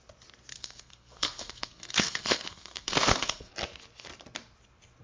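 Baseball card pack wrapper being torn open and crinkled: an irregular run of crackling rips and sharp clicks, loudest about three seconds in.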